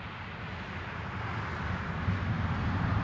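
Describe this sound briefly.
Airbus A321 freighter's twin jet engines at takeoff thrust on the takeoff roll.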